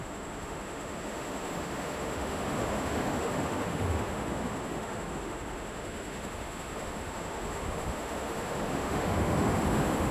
南濱公園, Hualien City - Waterfront Park at night
Waterfront Park at night, Sound of the waves
Zoom H2n MS+XY